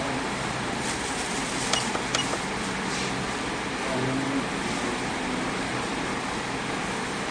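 Steady background noise, a low hum with hiss, with a couple of faint clicks about two seconds in.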